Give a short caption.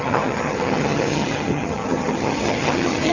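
SBB double-deck electric train coming out of a tunnel and running in alongside the platform, growing louder as it nears, with its wheels clicking over the rail joints.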